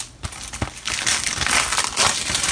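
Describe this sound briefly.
Plastic shrink-wrap being torn and crinkled off a Blu-ray case.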